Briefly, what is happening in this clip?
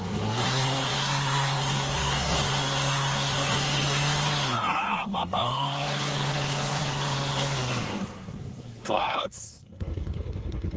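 Side-by-side UTV engine revving hard on a steep dirt hill climb.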